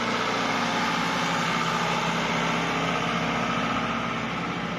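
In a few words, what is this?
excavator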